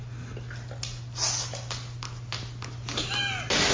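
A few faint clicks, then a cat's short meow about three and a half seconds in. Right after it, water from a bathtub tap starts running abruptly, a loud steady rush that is the loudest sound.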